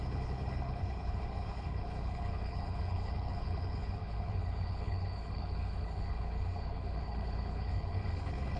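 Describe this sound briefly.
Diesel pickup's stack exhaust, heard from inside the cab with the rear window open: a loud, steady drone.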